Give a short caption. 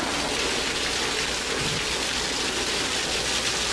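Laboratory emergency safety shower running: a steady rush of water pouring down and splashing onto the floor.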